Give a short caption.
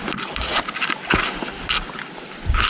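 A hiker's footsteps crunching and scuffing on a dirt and gravel trail, an uneven run of sharp steps and knocks, over the faint trickle of a shallow creek.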